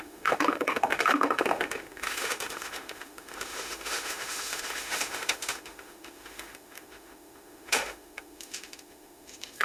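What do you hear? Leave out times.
Dice clattering down through a dice tower and into its tray.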